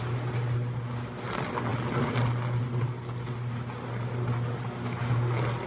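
Burning electrical substation: a loud, steady low buzz from arcing high-voltage equipment, faltering briefly a few times, over a broad rushing noise of the fire.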